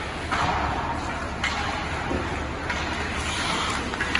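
Ice hockey rink ambience: a steady low hum and wash of arena noise, with a few sharp knocks near the end.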